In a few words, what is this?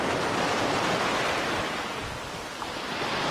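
sea waves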